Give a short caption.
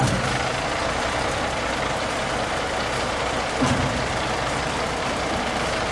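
Diesel truck engine running while its hook-lift hydraulics lower a loaded container flat onto the chassis.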